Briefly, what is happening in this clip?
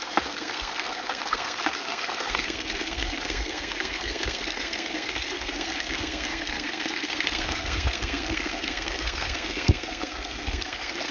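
Water trickling and splashing steadily, with many small clicks throughout and a low rumble that comes and goes.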